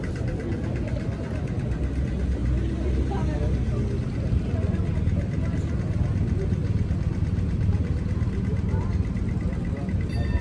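Busy city street ambience: crowd chatter over a low traffic rumble, with the rapid ticking of a pedestrian crossing signal in its walk phase, clearest near the start and again in the last few seconds.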